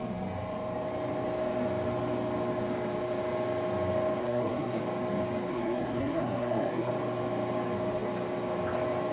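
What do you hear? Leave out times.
Hollymatic 4000 mixer grinder running in mix only: its 2 hp mix motor turns the mixing paddles in the empty stainless steel hopper with a steady hum and a few held tones. The grind auger is pulled forward and is not turning.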